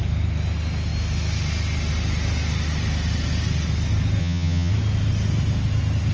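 A steady low motor hum, as of an engine running nearby, with a faint high whine slowly falling in pitch over it.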